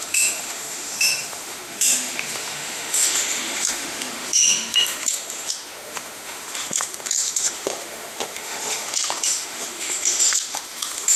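Metal spoons clinking and scraping against small ceramic bowls as people eat: many light, irregular clinks, a few with a brief ring.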